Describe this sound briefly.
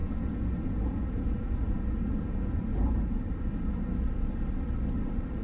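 Passenger train running along the track, heard from inside the carriage: a steady low rumble of wheels on rails, with faint steady tones above it.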